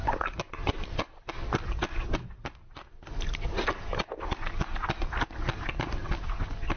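Close-miked biting and crunching into a glove-shaped block of ice frozen with basil seeds: dense crackling and crunching with wet mouth sounds, broken by a brief pause around two and a half seconds in.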